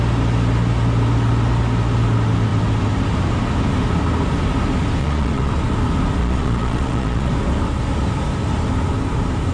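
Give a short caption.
Single-engine light aircraft's piston engine and propeller, heard from inside the cockpit, running with a steady drone.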